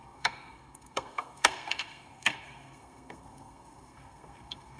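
A quick run of sharp clicks and knocks, about seven within two seconds, then only a few faint ticks.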